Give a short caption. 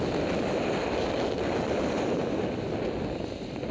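Wind rushing over a head-mounted camera's microphone while riding fast down a powder slope, with snow hissing under the rider.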